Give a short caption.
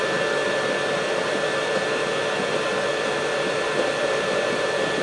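Hot air rework station's fan blowing steadily.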